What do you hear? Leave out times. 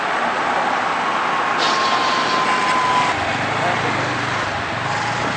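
Street traffic: motor vehicles running and passing steadily, with short horn toots now and then.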